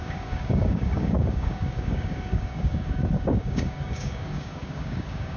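Caterpillar asphalt paver running steadily with its diesel engine, a continuous low mechanical rumble that surges irregularly.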